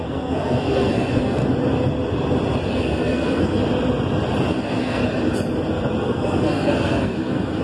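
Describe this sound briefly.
Intermodal freight train's double-stack well cars rolling past at close range: a steady rumble and rattle of steel wheels on rail, with a faint, thin wheel squeal coming and going.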